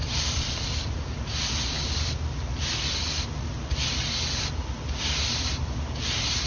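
Bristle wave brush swept repeatedly over short hair: a faint soft swish with each stroke, about one stroke a second.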